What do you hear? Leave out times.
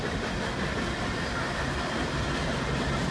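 Freight cars of a long mixed freight train (boxcars, tank cars, covered hoppers) rolling past: a steady rumble of steel wheels on rail.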